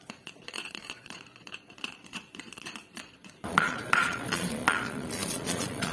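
Stone pestle crushing and grinding shallots, garlic, candlenuts and white peppercorns in a stone mortar (cobek and ulekan). First comes a run of quick light knocks. From about three and a half seconds in there are louder sharp stone-on-stone strikes with a brief ring, about three a second, over the scrape of the paste.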